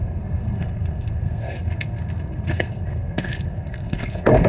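Light clicks and scrapes of PVC pipe fittings and supplies being handled, then one sharp loud knock about four and a half seconds in, over a steady low hum.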